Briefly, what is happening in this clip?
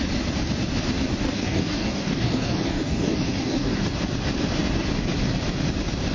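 Freight train of covered hopper cars rolling past close by: a steady rumble and rattle of steel wheels on the rails.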